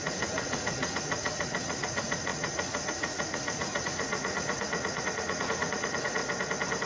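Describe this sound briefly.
A 3D internal crystal laser engraving machine running as it engraves inside a crystal block: a steady machine tone of several pitches with a rapid, even pulsing.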